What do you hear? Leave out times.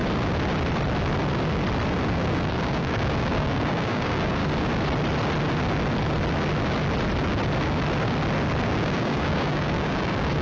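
Electric motor and spinning propeller of a Multiplex EasyGlider radio-controlled motor glider under power in flight, heard from the aircraft itself: a loud, steady low hum over a continuous rush of air.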